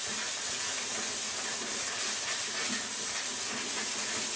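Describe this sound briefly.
Prima Power laser cutting machine cutting sheet metal: a steady, loud hiss of assist gas jetting from the cutting head's nozzle.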